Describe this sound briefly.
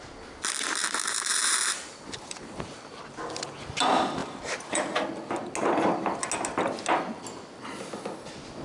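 Metalworking on a car's steel body panels: a body hammer and dolly knocking on the sheet steel in scattered taps.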